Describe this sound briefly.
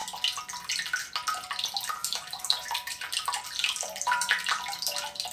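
Water trickling and splashing, with a dense patter of small drops that give short ringing plinks.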